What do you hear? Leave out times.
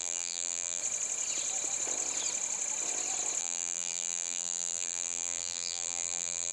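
Steady high-pitched drone of insects in roadside forest.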